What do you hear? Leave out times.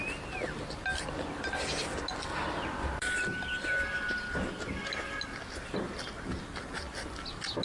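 Eating sounds: wooden chopsticks clicking and scraping against a ceramic rice bowl, with mouthfuls of rice and chicken giblets being chewed.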